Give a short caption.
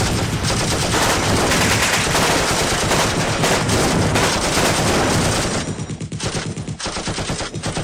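Dense, continuous automatic gunfire, many rapid shots overlapping into a steady roll.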